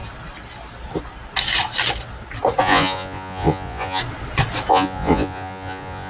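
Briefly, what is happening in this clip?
Hands handling craft paper on a work table.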